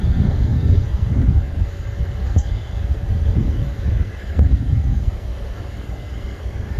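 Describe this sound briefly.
Tipper semi-trailer truck's engine running with a low steady rumble and a steady whine from the hydraulic tipping gear as the body rises.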